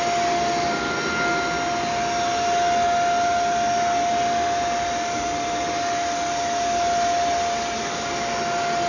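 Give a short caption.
Shark upright vacuum cleaner running steadily on carpet, a constant motor whine over the rush of suction air.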